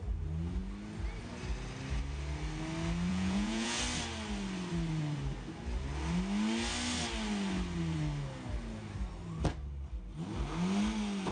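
Modified VW Golf Mk2 revved hard three times while standing still, each rev climbing to a peak and dropping back, for an exhaust loudness (decibel) measurement. A single sharp crack comes about nine and a half seconds in.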